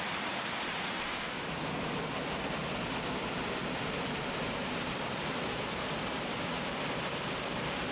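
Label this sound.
waterfall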